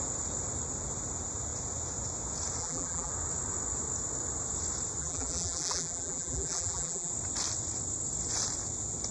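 Steady high-pitched chorus of insects, crickets or cicadas, in woodland. In the second half, four short crunches of footsteps in dry leaf litter stand out, about a second apart.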